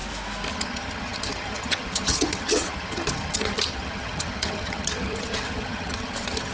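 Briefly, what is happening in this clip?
A square of origami paper being folded and creased by hand on a wooden table: faint scattered rustles and short sharp crackles as fingers press and slide along the folds, over a faint steady hum.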